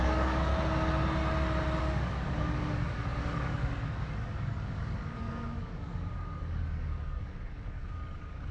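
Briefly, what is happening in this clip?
Kubota M5-091 tractor's four-cylinder diesel engine running under load while it pushes snow, fading as the tractor moves away and growing louder again as it comes back.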